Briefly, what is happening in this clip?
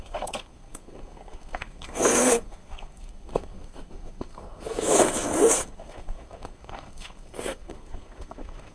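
Close-miked eating of spicy jjamppong noodle soup: wet chewing with many small mouth clicks, and about five loud slurps of noodles.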